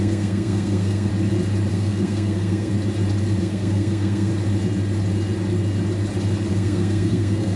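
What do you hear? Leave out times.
Old washing machine running: a loud, steady electric-motor hum with no breaks or changes.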